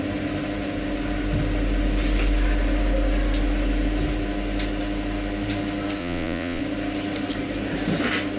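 Steady low machine hum in a small room, with a deeper rumble swelling and fading through the middle and a few faint light clicks.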